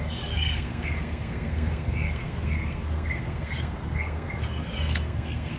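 Small birds chirping outdoors: a run of short, repeated chirps, then a few quick falling notes, over a steady low background rumble.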